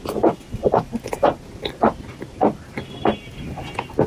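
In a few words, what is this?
gulping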